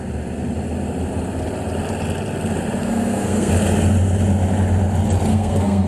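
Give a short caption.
Racing pickup trucks' engines running at speed around a short oval track, swelling and fading as the trucks pass.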